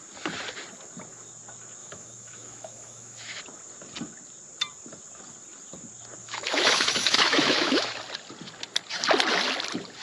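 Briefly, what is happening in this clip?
Water splashing as a smallmouth bass hits a topwater lure.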